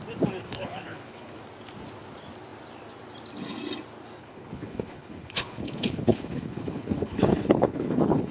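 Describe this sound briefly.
Rocks and boards being shifted by hand on rough ground.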